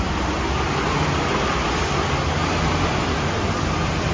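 Steady low rumble of passing vehicles, with a faint even hum.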